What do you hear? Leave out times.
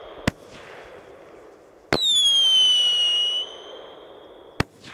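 A 25 mm mushroom firework battery firing.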